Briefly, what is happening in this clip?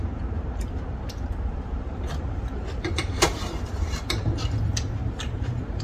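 Close-up eating sounds: chopsticks clicking against a thin aluminium ramyeon pot, with chewing and mouth clicks.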